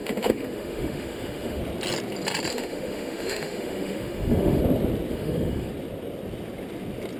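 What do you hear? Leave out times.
Rushing river water churning through a rotary screw fish trap.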